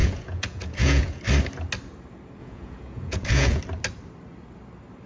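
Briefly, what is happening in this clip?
Industrial single-needle sewing machine running in five short bursts of a few stitches each, stopping between them while the padded fabric is turned along a curved seam. Light clicks come between the bursts.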